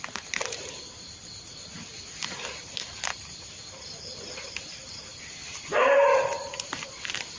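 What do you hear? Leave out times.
Knife digging and prying in soil and leaf litter, giving a few short scraping clicks, over a faint steady insect chorus.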